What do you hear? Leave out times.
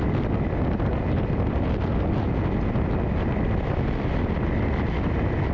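Off-road vehicle engine running steadily while riding a dirt trail, with a steady high whine over it and wind noise on the microphone.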